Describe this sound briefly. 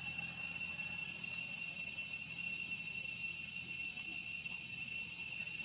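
Steady insect chorus: a constant shrill high-pitched drone that holds one pitch without a break.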